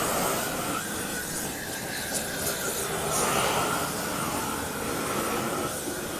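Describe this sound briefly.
GrillBlazer GrillGun propane torch burning with a steady, jet-like rushing hiss as its flame is played over the surface soil of a raised garden bed.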